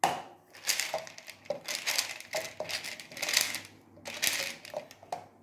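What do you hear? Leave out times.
Plastic supplement bottle being opened by hand: crinkling and scraping at its mouth, as the seal or packing is worked free.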